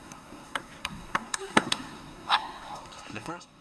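Table tennis rally: the ball clicks sharply off bats and table about three times a second, with one louder hit near the two-second mark. Then a voice gives a short shout about two and a half seconds in and another brief cry near the end.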